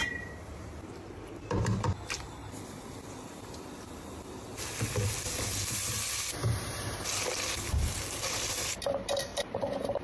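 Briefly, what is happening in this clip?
A run of kitchen food-prep sounds: water poured into a glass bowl, a knife cutting potatoes on a wooden board with many sharp knocks, and dishes clattering.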